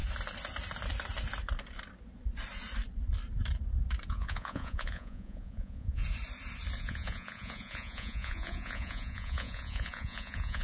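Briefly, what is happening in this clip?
Paintbrush scrubbing paint onto a rough hut wall.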